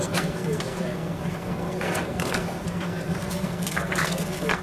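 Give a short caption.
Indistinct distant voices of players and spectators over a steady low hum, with a few faint clicks.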